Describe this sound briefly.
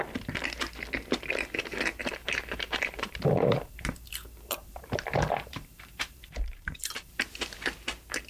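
Close-miked chewing and wet mouth sounds of a mouthful of berries and chocolate cake: many quick irregular smacks and clicks.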